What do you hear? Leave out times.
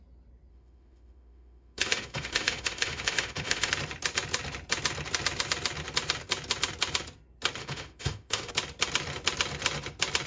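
1958 Royal FP manual standard typewriter being typed on: rapid keystrokes with the typebars striking its hard platen.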